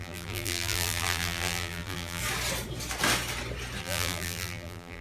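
Crumpled aluminium foil crinkling and rustling in a child's hands, in irregular crackly bursts.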